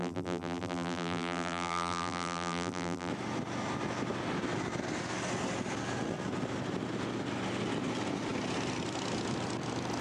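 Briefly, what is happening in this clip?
Motorcycle engines running steadily on the move, with wind noise and engine pitch drifting slightly.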